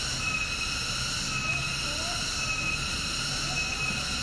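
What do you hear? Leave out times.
Cicadas calling in a steady high-pitched chorus, many even tones stacked one above the other.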